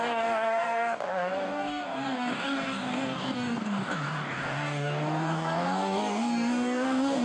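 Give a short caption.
Rally cars racing past one after another, among them a Mini John Cooper Works S2000 and a Ford Fiesta RRC. Each engine's pitch climbs and drops repeatedly through gear changes and lifts.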